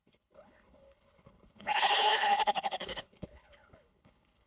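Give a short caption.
Zwartbles lambs bleating close by: two loud, quavering bleats.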